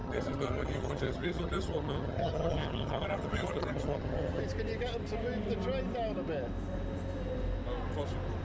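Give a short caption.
Steady low hum of a five-car LNER Azuma train standing at the platform, with indistinct voices and occasional sharp knocks over it.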